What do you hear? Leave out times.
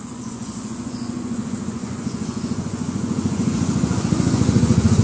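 A motorcycle engine running with a fast, even pulse.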